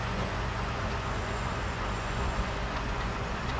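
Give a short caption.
Heavy wrecker tow truck's diesel engine running steadily with a low hum.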